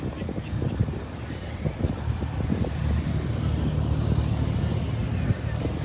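Low rumble of a car engine idling, steadier in the second half, with wind buffeting the microphone.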